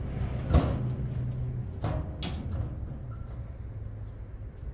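Used metal doors and window frames being handled and moved about, with one sharp knock a little under a second in and a couple of clanks about two seconds in, over a low steady hum.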